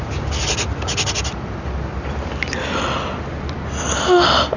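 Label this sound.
writing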